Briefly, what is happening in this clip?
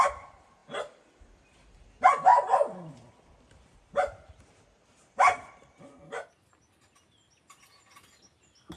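A dog barking.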